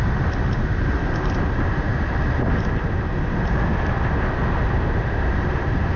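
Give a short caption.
Car driving steadily along a paved road.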